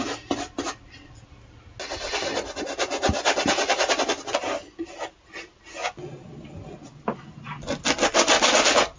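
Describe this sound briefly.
Paintbrush strokes of oil paint on canvas.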